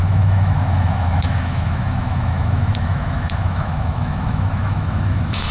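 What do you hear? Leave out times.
Small wood campfire of twigs and split kindling burning, with scattered sharp pops and crackles.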